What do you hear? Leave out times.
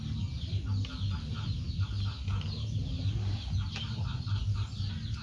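Chickens clucking.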